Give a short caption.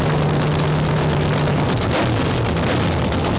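The Super Camaro nostalgia funny car's nitro-burning V8 running loud and steady through open zoomie headers, the cackling idle of a stationary fire-up.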